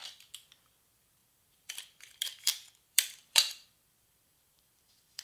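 Clear tape and cardstock being handled and pressed down by hand: a string of short crinkles and clicks, loudest a little past the middle.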